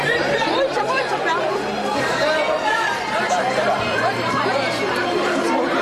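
A crowd of many people talking at once, their voices overlapping in continuous chatter.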